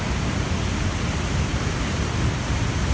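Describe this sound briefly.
Niagara Falls pouring over the brink and crashing onto the rocks below.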